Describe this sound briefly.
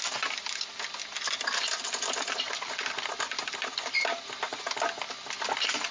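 Metal spanners and brass plumbing fittings clinking and clattering, a fast, irregular run of sharp clicks and knocks as the fittings are handled and worked onto copper pipe.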